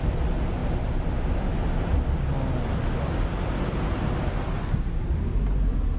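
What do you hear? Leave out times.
Steady roar of a fast, swollen river in spate, with wind buffeting the microphone in a fluctuating low rumble.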